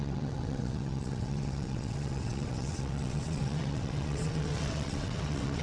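Steady low engine drone with water rushing and churning past, as a small sailboat motors close alongside a tugboat pushing a barge.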